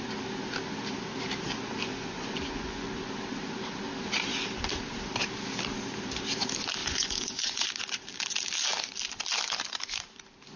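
A foil trading-card pack wrapper being torn open and crinkled by hand. It starts as a few scattered crackles about four seconds in and grows into a dense run of sharp crinkles near the end, which then stops abruptly.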